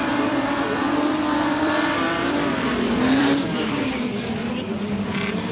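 Speedway race car engines running hard on the track, several engine notes overlapping. About three and a half seconds in, one car passes close: its note peaks in loudness, then drops in pitch.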